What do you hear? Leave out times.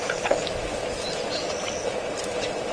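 Wild birds calling around a waterhole.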